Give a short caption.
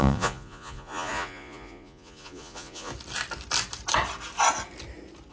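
Chef's knife slicing through a raw green cabbage on a wooden cutting board.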